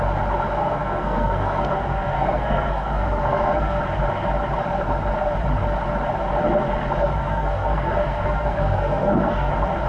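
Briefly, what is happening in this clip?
Wind buffeting the microphone and water rushing past the hulls of a Corsair F-24 trimaran sailing fast in strong wind: a steady low rumble with a constant hum underneath.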